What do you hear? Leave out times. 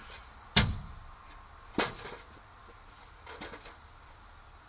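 A few separate sharp knocks and clunks of hard objects being handled and set down.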